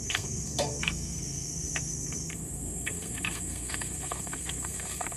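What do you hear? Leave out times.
Light irregular plastic clicks and taps from handling a hand-pump garden sprayer, its pump handle, hose and spray wand, over a steady high-pitched insect drone.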